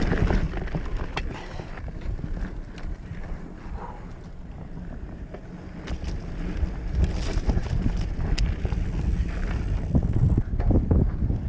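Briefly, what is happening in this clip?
Mountain bike riding over a rough dirt trail, heard from a camera on the rider: steady wind rushing on the microphone and tyre rumble, with scattered sharp clatters and knocks from the bike jolting over bumps.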